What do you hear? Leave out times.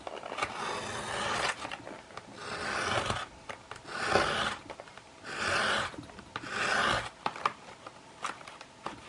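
Blade edge of a steel credit-card multi tool drawn through a thin cardboard box, a series of about six scraping slicing strokes.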